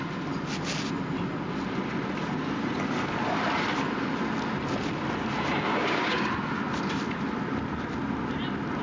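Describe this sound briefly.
Car road noise while driving through city traffic, heard from inside the car: steady engine and tyre hum.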